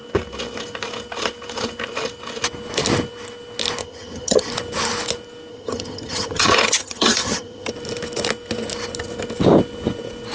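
Blue painter's tape being pulled off the roll, torn and pressed around a small wooden popping cork body, with scattered taps, clicks and rustles of handling on the workbench. A faint steady hum runs underneath.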